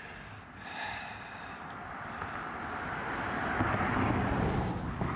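A car passing close by on the road: its tyre and engine noise swells over several seconds to a peak and falls away near the end.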